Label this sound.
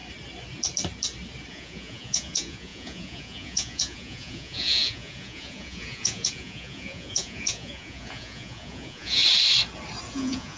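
clicks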